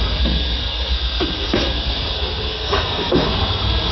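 A few short knocks and clicks from the window glass and frame of a car's stripped rear door being handled, the clearest about three seconds in, over a steady low hum.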